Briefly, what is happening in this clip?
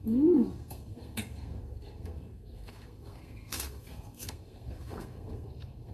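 Metal spoon clinking against a ceramic bowl and plate during a meal, in scattered sharp clicks.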